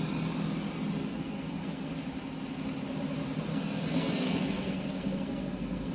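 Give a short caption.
Vehicle engines in slow traffic, heard from inside a car cabin.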